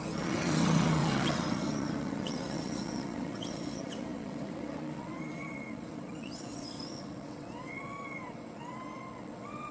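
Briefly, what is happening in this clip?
Baby macaque crying.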